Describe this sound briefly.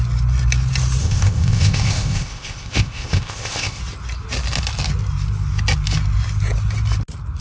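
Dry bamboo leaf litter crackling and rustling, with scrapes and sharp clicks of a metal digging bar and knife as a bamboo shoot is dug out and cut from the soil.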